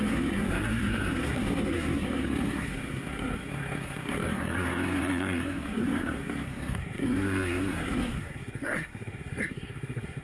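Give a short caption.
Off-road dirt bike engine running under load, the revs rising and falling as the throttle is worked.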